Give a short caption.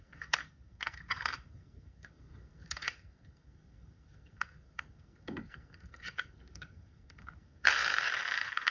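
Diecast model toy cars being handled and rummaged in a cardboard box: irregular small clicks and clacks of metal and plastic.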